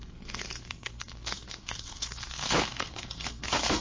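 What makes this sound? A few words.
card pack wrapper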